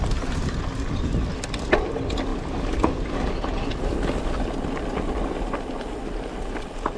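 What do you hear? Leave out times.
A carbon hardtail mountain bike ridden over a dirt and gravel trail: knobby tyres rumbling and crunching over the ground, with scattered sharp clicks and rattles from the bike, and a steady low rush of wind on the microphone.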